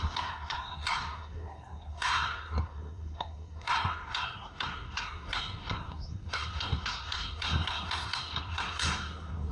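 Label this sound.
monkey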